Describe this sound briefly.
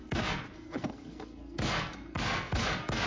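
A volley of about seven gunshots, each a sharp crack with a ringing echo tail.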